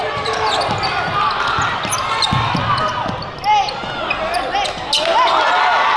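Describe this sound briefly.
Live gym sound of a basketball game: a ball being dribbled on a hardwood court, short sneaker squeaks, and spectators talking and calling out.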